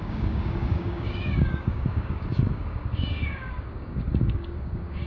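Domestic cat meowing three times, about two seconds apart, each meow sliding down in pitch.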